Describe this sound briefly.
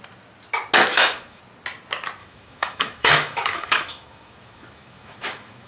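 Quick-Grip bar clamps being released and taken off a Kydex forming press: a string of sharp clicks and knocks with gaps between them.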